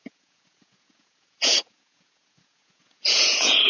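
A young woman's quiet, breathy laughter: a short puff of breath about one and a half seconds in, then a longer breathy laugh near the end.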